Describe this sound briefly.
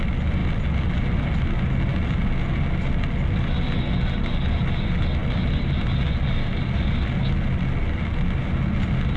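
Steady engine and tyre noise of a car driving along a damp road, heard from inside the cabin.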